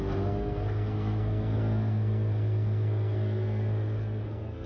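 Outboard motor running at a steady high speed, driving a small RIB boat, its drone holding an even pitch.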